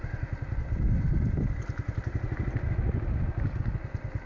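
Small motorcycle's engine running with a quick, even pulse as the bike rides along.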